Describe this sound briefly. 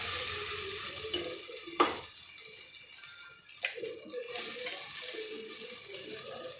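Ground masala paste sizzling loudly in hot oil in a stainless steel kadai as it is stirred in with a spatula.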